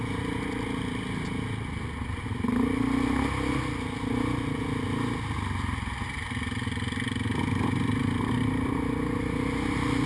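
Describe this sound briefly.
ATV engine running under the rider as it climbs and crosses a rutted dirt trail, the engine note rising and falling with the throttle. A few clattering jolts from the machine over bumps.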